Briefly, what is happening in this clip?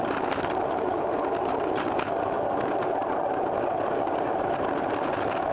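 A train running along the track, heard from its caboose: a steady, unbroken noise of wheels on rails that holds at one level throughout.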